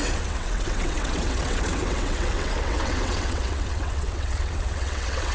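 Sea water washing steadily against the shore rocks, an even rushing wash with a low steady rumble underneath.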